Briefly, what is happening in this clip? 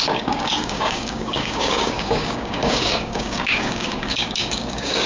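People eating rice and curry with their hands: irregular wet squishing and small clicking smacks from fingers mixing the food on the plates and from mouths eating.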